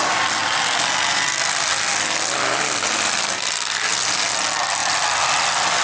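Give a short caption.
Several demolition-derby pickup trucks' engines running and revving up and down at once.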